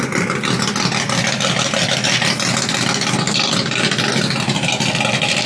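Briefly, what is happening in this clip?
Big-block 496 cubic-inch V8 of a pickup running at high revs through a burnout, a steady, sustained engine note that grows slowly louder.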